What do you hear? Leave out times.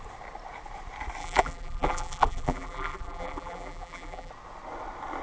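A mountain stream heard through a camera held under the water.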